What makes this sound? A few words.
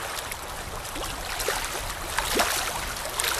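waves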